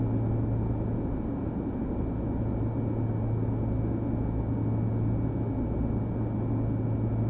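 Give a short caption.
Sotetsu 8000 series electric train running at a steady speed, heard from inside the car: a loud, steady rumble of wheels on rail over a strong low hum, with a thin high tone that holds its pitch.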